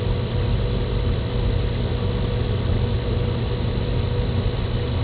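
G0704 benchtop milling machine, converted to belt drive with a 1.5 horsepower motor on a DuraPulse GS20 VFD, running steadily as a drill bit is fed into steel stock: a steady hum with a thin high whine above it.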